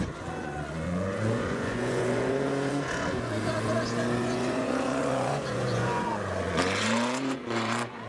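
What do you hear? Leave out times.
Off-road 4x4's engine revving hard, its pitch falling and climbing again several times as the vehicle churns through mud and dirt. Crowd voices and shouts are mixed in.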